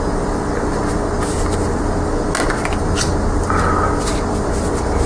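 Tarot cards being handled and swapped in the hands: a few faint clicks and card slides over a low steady hum.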